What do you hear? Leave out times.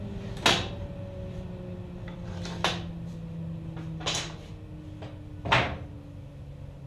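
Table saw winding down after being switched off, a hum that falls slowly in pitch.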